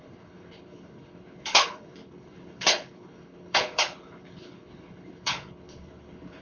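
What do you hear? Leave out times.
Clothes dryer running with a faint steady hum, while hard items in the tumbling load clank against the metal drum: a series of sharp, irregularly spaced knocks.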